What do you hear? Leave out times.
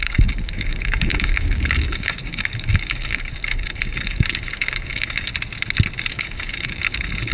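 Underwater sound picked up by a diving camera: a steady crackle of many small clicks.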